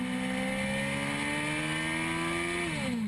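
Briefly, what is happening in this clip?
Suzuki GSX-R1000's inline-four engine under hard acceleration, its pitch climbing and dropping sharply at two quick upshifts.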